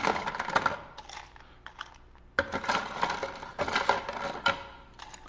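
Ice cubes scooped out of a bowl of ice and tipped into a cocktail shaker, clattering and clinking in several scoopfuls, about one every second or two.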